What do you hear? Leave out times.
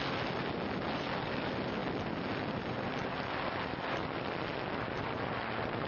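Radio-controlled model airplane's motor and propeller running steadily at high power, heard from a camera mounted on the plane, with heavy wind rush on the bare microphone gusting now and then.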